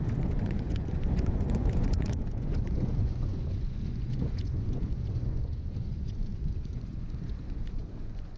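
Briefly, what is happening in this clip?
Riding a 29-inch mountain bike with wind buffeting a handlebar-mounted action camera's microphone, over a steady rush of tyre and ride noise with scattered clicks and rattles.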